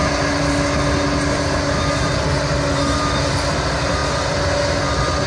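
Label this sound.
bulldozer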